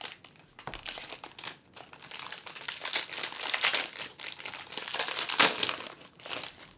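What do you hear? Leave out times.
Foil wrapper of a trading-card pack crinkling and crackling as it is opened and handled.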